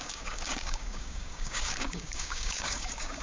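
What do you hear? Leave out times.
Shallow seawater sloshing and splashing among rocks, with several sharp splashes.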